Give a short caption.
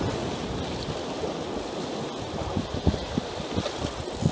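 Choppy sea water sloshing and churning, with strong gusty wind buffeting the microphone in irregular low rumbles.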